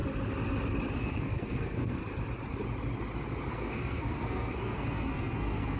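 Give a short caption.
Diesel engine of a large intercity coach running steadily as the bus pulls away at low speed.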